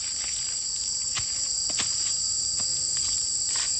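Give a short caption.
Insects droning steadily in forest undergrowth: a constant high-pitched chorus on two steady pitches.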